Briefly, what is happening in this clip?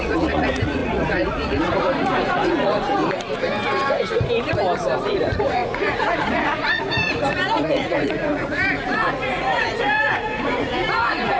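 Many voices calling and shouting over one another, from the players and the sideline spectators of a children's football game, with no single clear speaker.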